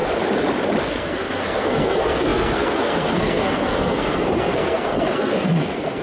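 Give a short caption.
Steady rush of river water flowing through a riffle, with wind buffeting the microphone in uneven low gusts.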